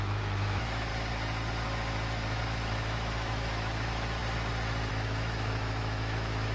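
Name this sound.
motorcycle engine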